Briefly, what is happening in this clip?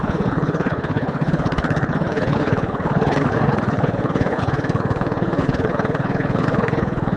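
Modified racing lawn mower engine running steadily while the mower drives over a rough dirt track, with occasional short knocks.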